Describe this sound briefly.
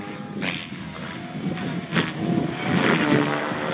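Synergy E5 550-size electric RC helicopter flying 3D manoeuvres: the rotor and motor whine rises and falls in pitch.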